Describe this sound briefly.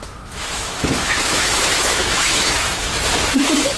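Nylon barber cape rustling as it is fastened at the neck and smoothed down, a shifting swish of fabric with a few small clicks.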